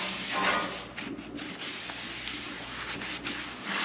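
Folded paper towel held in tongs being rubbed back and forth across the oiled steel top of a hot Blackstone griddle, a rough, uneven scrubbing over a steady hiss as the oil is spread to season the surface.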